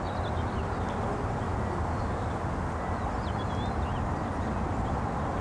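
Steady outdoor ambience: an even rushing hush, with faint, short bird chirps now and then.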